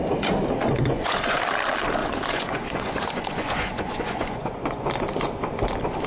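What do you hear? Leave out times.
Radish cubes and egg cockles being dropped and tipped into a steel pot of simmering broth: light knocks and clatter.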